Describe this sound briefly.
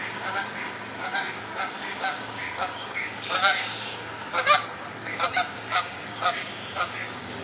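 Canada geese honking, short calls repeated irregularly and overlapping.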